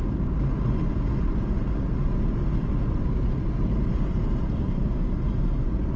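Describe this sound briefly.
Steady road noise heard inside a car cruising on an expressway: a low tyre and engine rumble that holds even, with a faint steady high hum over it.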